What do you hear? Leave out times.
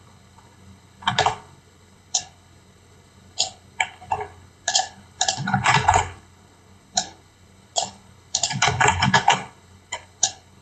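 Computer mouse and keyboard clicks, short and irregular, some coming in quick runs, as someone works at a PC.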